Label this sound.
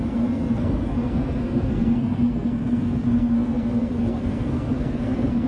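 train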